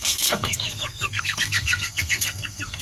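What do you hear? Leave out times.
Domestic chickens clucking as they feed, with many short calls in quick succession.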